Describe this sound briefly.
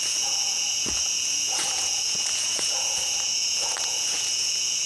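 Steady night chorus of crickets and other insects, a continuous high whirring.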